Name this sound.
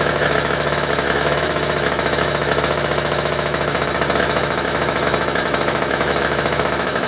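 scooter engine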